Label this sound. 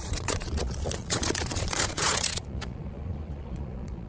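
plastic packaging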